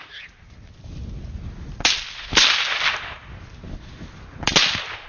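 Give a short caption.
Four rifle shots at feral hogs.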